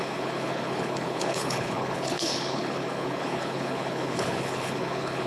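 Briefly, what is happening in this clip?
Steady hum of room ventilation with a few small clicks and taps from hands handling a glue bottle on the stone tabletop.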